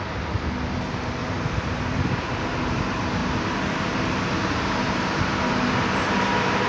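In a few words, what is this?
crowd ambience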